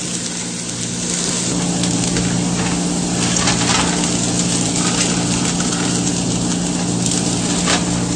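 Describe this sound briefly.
Cooked poha being served from a nonstick pan onto a paper plate.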